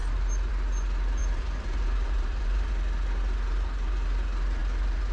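Renault 70-34 tractor's diesel engine running steadily at low revs.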